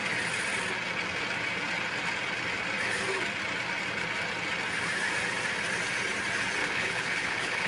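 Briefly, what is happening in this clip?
Atlas 618 bench lathe running steadily under power.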